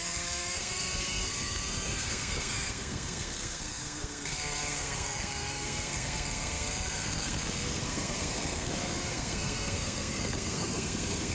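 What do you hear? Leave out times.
Two-stroke racing kart engine at high revs on track, its pitch climbing as it accelerates.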